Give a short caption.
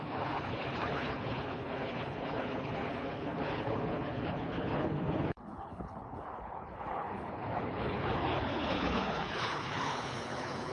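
Jet engine noise from a four-ship formation of Blue Angels F/A-18 Super Hornets flying overhead: a loud, continuous rumble and roar.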